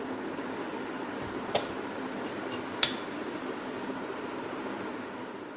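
Two sharp plastic clicks from play-dough toy tools against the marble counter, about a second apart, the second louder. They sit over a steady background hiss that fades out near the end.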